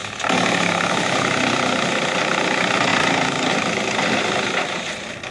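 Tractor-driven wood chipper running under load, grinding Prosopis juliflora (mesquite) branches into chips over the tractor's engine. The noise dips briefly just under half a second in, then stays loud and steady.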